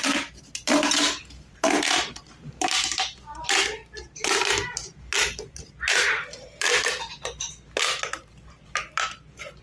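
Corrugated plastic pop tube toy being squashed and stretched by hand: a string of short rasps, roughly one a second.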